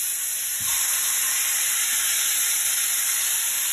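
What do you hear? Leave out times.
A ribeye steak sizzling in a hot pan of beef tallow.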